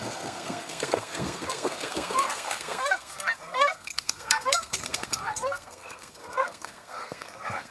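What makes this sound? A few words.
goose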